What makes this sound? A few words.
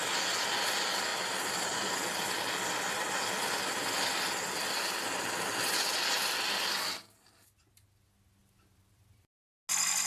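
torch; milling machine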